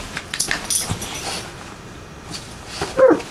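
Greater Swiss Mountain Dog puppy playing on a bed: a thump and rustling of bedding at first, then two whiny yelps falling in pitch near the end, the second longer.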